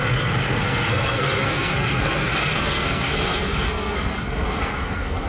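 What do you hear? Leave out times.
Steady jet noise from an Airbus A330-900neo's two Rolls-Royce Trent 7000 turbofans as the airliner passes overhead.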